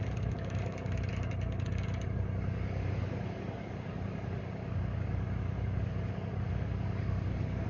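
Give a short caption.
Lifeboat launch tractor's engine idling steadily.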